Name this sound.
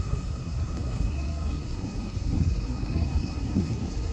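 wind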